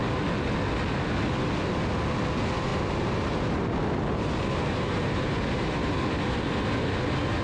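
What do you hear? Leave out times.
Dirt-track race car's engine running hard at speed on a qualifying lap, heard from inside the cockpit: loud and steady, with brief dips in its upper hiss a few times.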